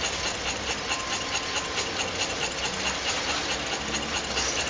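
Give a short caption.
Small model Stirling engine with a brass flywheel and glass cylinder running steadily, its mechanism making a rapid, even ticking.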